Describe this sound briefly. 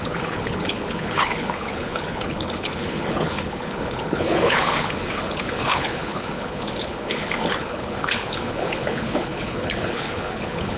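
Meat stock poured into a large metal pot of wet rice in tomato sauce, and a wooden spatula stirring it: soft liquid sloshing and scraping with a few faint knocks.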